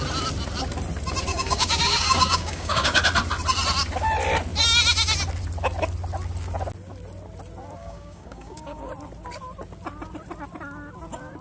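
A flock of laying hens clucking and squawking with many overlapping calls, loud at first. About six and a half seconds in it drops to quieter, softer clucking.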